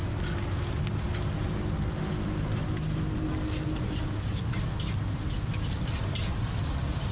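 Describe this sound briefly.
Egg fried rice sizzling in a wok as it is stirred and scraped with a metal spatula, with frequent clinks and scrapes of metal on the wok over a steady frying hiss.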